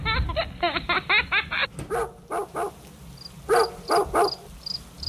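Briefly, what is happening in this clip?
A dog barking in quick runs of barks.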